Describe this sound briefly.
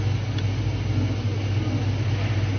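Capsule coffee machine's pump humming steadily while it brews coffee into a mug.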